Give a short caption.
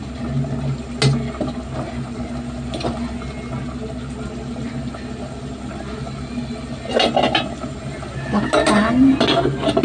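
Aluminium cooking pot being stirred with a wooden spatula.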